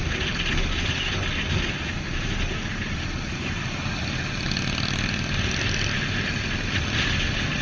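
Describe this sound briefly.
Wind rushing over a helmet-mounted camera on a sport motorcycle riding at road speed, with the bike's engine running underneath, steady throughout.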